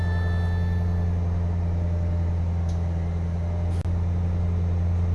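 Adelaide Metro 3000-class diesel railcar running: a loud, steady low engine rumble. The sound drops out for an instant about three and a half seconds in.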